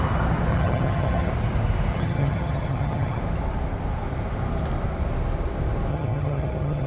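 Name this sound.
bus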